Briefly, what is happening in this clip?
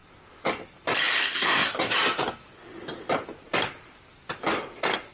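Metal gym equipment clanking: an irregular series of sharp metallic clinks and knocks.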